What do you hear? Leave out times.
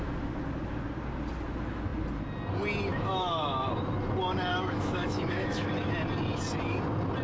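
Steady engine and road rumble inside a moving Ford van's cabin.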